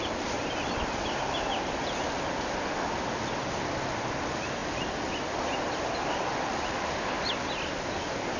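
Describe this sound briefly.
Outdoor ambience.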